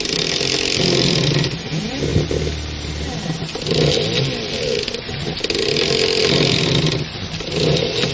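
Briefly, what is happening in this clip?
Small stepper motors from salvaged DVD drives whining in repeated bursts as they turn the lead screws of a homemade pen plotter. Their pitch slides up and down with each move.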